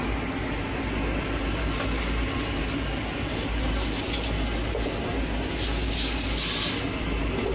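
Steady low rumble and hum of background machinery, with crinkly rustling of thin wrapping paper about six to seven seconds in as the sheets are peeled apart.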